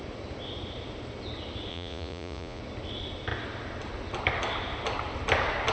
Narewka, Poland - Białowieza Forest is killed (binaural)
In the national holiday (Constitution Day on May 3), with the consent of the Polish government is destroyed national treasure of nature, beautiful and magical place, Bialowieza Forest.